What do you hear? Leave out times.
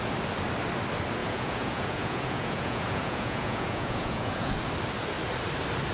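Large river waterfall running in high water.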